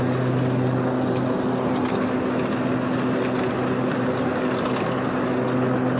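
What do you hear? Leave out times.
Powersmart 80-volt cordless self-propelled lawn mower running with its twin blades spinning, mulching leaves: a steady electric-motor hum over the rush of the blades, with no change in speed.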